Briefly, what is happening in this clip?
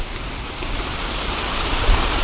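Wind rumbling on the microphone over the rush of a large flock of birds taking off together from the trees.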